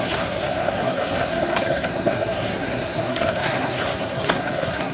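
Steady rush of shallow river water, with several short sharp splashes from toque macaques leaping and playing in it. The clearest splash comes about four and a half seconds in.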